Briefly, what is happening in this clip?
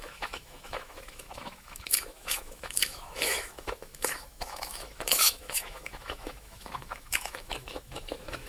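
A person chewing a mouthful of food: a steady run of short wet clicks and smacks, with a few louder bursts now and then.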